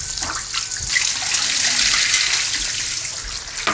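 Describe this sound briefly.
Tap water running from a PVC pipe into a plastic bowl while basil leaves are rinsed by hand.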